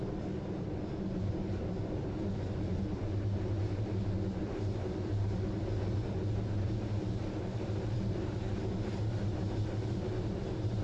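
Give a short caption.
Osaka Metro subway train with GTO-thyristor inverter control running between stations, heard from inside the car: steady wheel-and-rail rumble with a constant low hum from the traction drive.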